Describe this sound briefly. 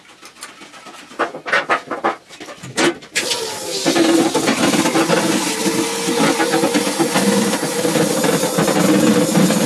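A few light clicks and knocks.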